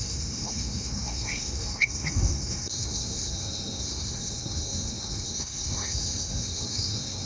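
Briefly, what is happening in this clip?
Steady, high-pitched insect chorus, the loudest sound throughout, with short bird chirps scattered over it.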